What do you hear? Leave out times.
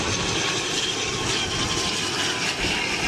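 ATR twin-turboprop airliner on short final passing low overhead, its engines and propellers running with a steady drone, heard through heavy rain and wind hitting an umbrella over the microphone.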